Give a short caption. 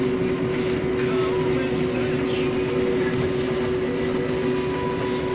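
Case IH 1620 Axial-Flow combine harvesting corn under load, heard from inside the cab: a steady drone of the diesel engine and threshing machinery with a constant whine. A running crackle comes from stalks being snapped and pulled in through the corn header.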